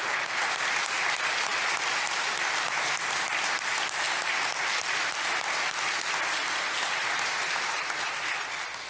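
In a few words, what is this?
applause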